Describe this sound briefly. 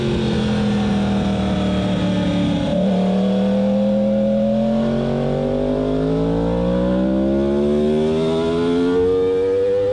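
2015 Yamaha R1's crossplane inline-four engine heard on board at racing speed, pulling hard with its pitch climbing.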